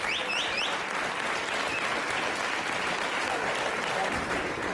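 Studio audience applauding steadily, dying away at the end.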